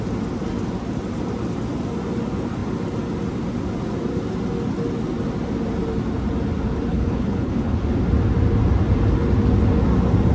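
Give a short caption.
Express car wash tunnel dryer blowers running, heard from inside the car.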